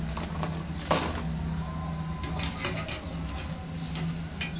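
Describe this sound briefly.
A few light clicks and knocks of kitchen utensils being handled.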